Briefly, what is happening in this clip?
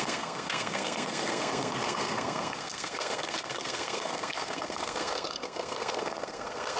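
Skateboard wheels rolling over concrete and paving, a steady rough rumble, with a few sharp clacks of the board hitting the ground.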